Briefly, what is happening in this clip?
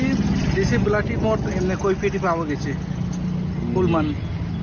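Speech in short phrases inside a stationary car's cabin, over the steady low hum of the car's engine idling.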